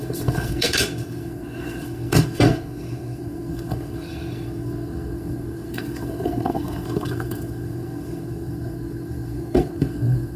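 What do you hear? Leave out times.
Plastic blender jar and lid being handled on a countertop: clicks and sharp knocks.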